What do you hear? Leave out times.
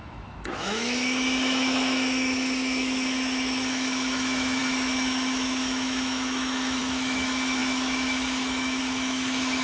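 Einhell TE-CB 18/180 Li cordless blower spinning up and running at a steady whine with a rush of air as it blows water off car paint.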